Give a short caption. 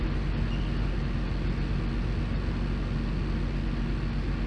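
Wheel loader reversing: its backup alarm beeps over and over above the steady running of its engine.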